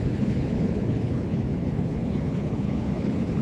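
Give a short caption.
Ocean surf breaking, a steady low rushing noise, with wind rumbling on the microphone.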